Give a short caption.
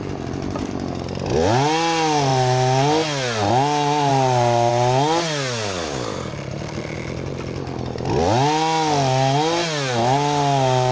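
Husqvarna 236e two-stroke chainsaw idling.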